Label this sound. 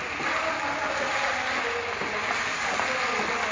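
frying chicken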